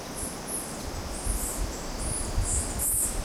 Costa Rica 5 More Birds Insects
jungle, summer, ambiance, central-america, costa-rica, birds